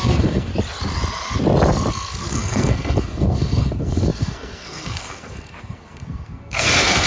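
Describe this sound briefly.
Electric radio-controlled cars running on a dirt off-road track, their motors and tyres swelling and fading in level.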